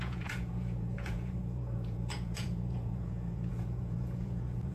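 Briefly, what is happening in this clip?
Spatula stirring and scraping in a plastic mixing bowl.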